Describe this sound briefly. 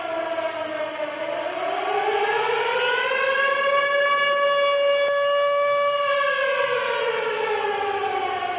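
Civil defence siren sounding the rising-and-falling wail of the German warning signal, the tone that means danger.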